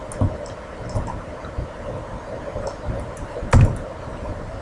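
Computer keyboard and mouse clicks: a few faint clicks, then one louder, sharper key press near the end as the numpad 1 key is struck.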